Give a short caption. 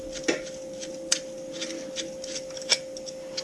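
A hand tool turning small screws in a metal GoPro cage mount, giving an irregular run of light metallic clicks and ticks.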